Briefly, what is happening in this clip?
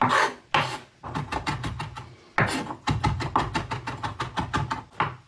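Kitchen knife chopping fresh parsley on a bamboo cutting board.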